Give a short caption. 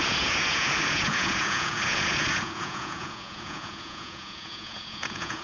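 Kawasaki KLR650 single-cylinder motorcycle engine running through city traffic, mixed with heavy wind and road noise on the camera.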